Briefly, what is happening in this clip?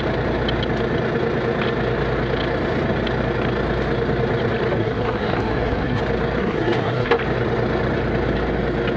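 Small fishing boat's engine running steadily at low speed while the net hauler draws in a trammel net.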